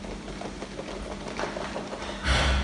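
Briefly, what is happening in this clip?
A glass jar with a plastic snap-on lid being handled.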